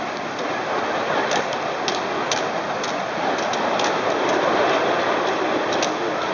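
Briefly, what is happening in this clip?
Two burning fire sticks being spun: a steady rushing of flame with many scattered sharp crackles.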